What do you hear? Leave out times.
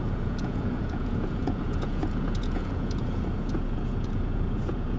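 Car cabin noise while moving slowly: a steady low engine and road rumble.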